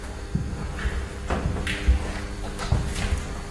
strolling around in an abandoned power station of the former GDR goverment and Stasi hospital. It was a bit spooky to find one voltmeter working, showing full 230V, among dozens broken ones. Police siren suddenly, so I rather stopped recording and went invisible...
(Sony PCM D50, DPA4060)
Berlin, Germany, 30 March 2019, ~14:00